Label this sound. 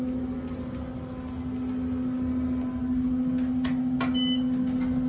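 elevator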